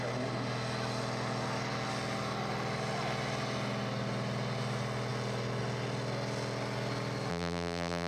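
Large tractor's diesel engine idling steadily, an even hum that holds one pitch with no revving.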